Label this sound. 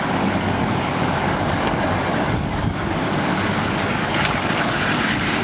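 truck engine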